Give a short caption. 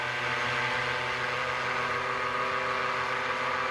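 Paramotor engine and propeller running at low power.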